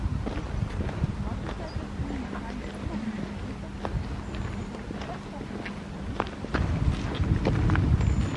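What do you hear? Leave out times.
Outdoor city ambience recorded while walking: footsteps and distant voices.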